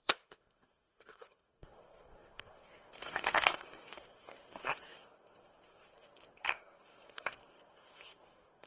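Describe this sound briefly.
Camping gear being taken down and packed: scattered sharp metallic clicks and knocks from a portable wood stove and its pipe sections being handled.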